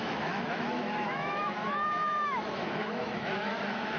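Several 80cc two-stroke motocross bikes racing, their engines revving up and down in high-pitched whines. One rev climbs about a second in, holds, and falls away at around two and a half seconds.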